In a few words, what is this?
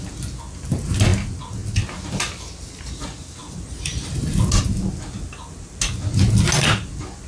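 paint roller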